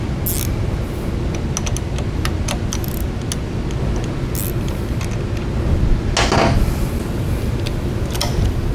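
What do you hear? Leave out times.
Scattered small metallic clicks and clinks of bolts, spacers and tools being handled while a motorcycle rearset bracket is fitted.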